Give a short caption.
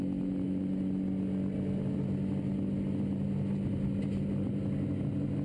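Suzuki DF300 V6 four-stroke outboard running under way, heard from inside the boat's hardtop cabin.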